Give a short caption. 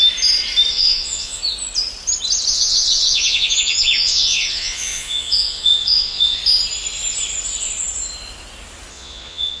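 Birds chirping and trilling in quick repeated high calls.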